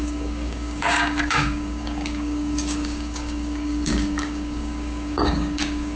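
Plastic lid being pried off a yogurt tub, with two sharp plastic clicks about half a second in, then lighter handling knocks and another pair of clicks near the end as the tub is handled. A steady low electrical hum runs underneath.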